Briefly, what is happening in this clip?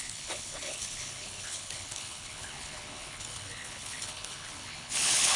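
Sugar and palm sugar melting with water in a hot nonstick wok and sizzling.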